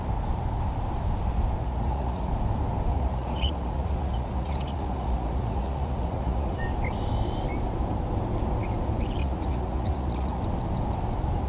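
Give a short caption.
Steady wind noise on the microphone.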